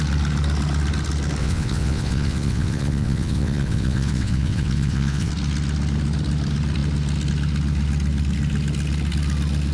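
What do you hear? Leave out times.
North American AT-6D trainers' nine-cylinder Pratt & Whitney R-1340 radial engines idling steadily as the aircraft taxi.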